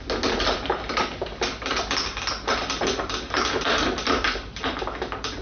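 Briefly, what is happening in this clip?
Light metallic clicks and taps of a 5 mm Allen key on the front brake's mounting bolts as the brake is unbolted from the mountain-bike fork, coming irregularly.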